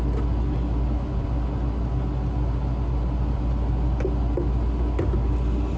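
A steady low mechanical hum runs throughout. Over it, about four seconds in, two light knocks and a faint click come from a plastic bowl and utensil as coleslaw is stirred and dressing is poured in.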